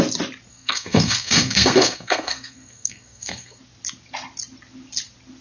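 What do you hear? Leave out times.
Java macaque grooming a person's hair close up: faint scattered clicks and crackles as its fingers pick through the hair.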